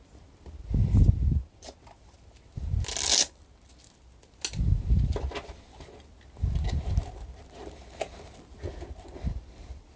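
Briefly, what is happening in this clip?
Hand tools being pushed into a nylon belt pouch.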